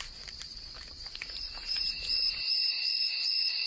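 Crickets trilling, a steady pulsing high chirp that fades in about halfway and grows louder. A few faint ticks come before it.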